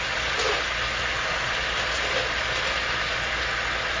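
Steady sizzle of onion and olive oil in a hot stainless sauté pan as wet, chopped kale and turnip greens are piled in, with a low hum underneath.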